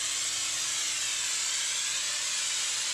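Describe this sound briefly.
Compressed-air spray gun with a jug attached, hissing steadily as it blasts cleaning liquid over a jet ski's engine bay.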